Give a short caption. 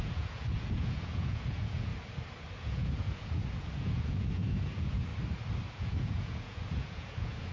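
Gusty wind buffeting an outdoor microphone, a low rumble that rises and falls unevenly.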